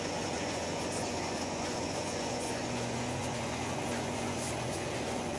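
Light aircraft's piston engine and propeller droning steadily, heard inside the cockpit, with a deeper hum growing louder about halfway through as the plane pitches up steeply into a loop.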